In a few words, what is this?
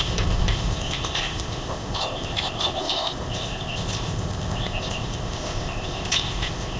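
parakeet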